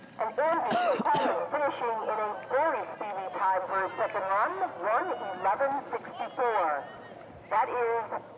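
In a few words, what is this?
ski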